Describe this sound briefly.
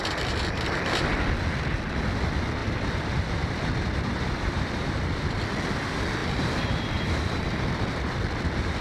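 Steady rush of wind buffeting the onboard camera of a foam FPV model plane in flight.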